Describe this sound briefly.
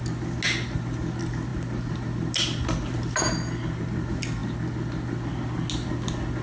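Snow crab leg shells cracking and snapping as they are broken open, heard as scattered sharp clicks.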